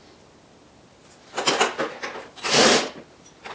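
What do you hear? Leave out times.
Plastic ATV fender panels being pulled and worked loose: scattered scrapes, rubs and knocks of stiff plastic against the frame.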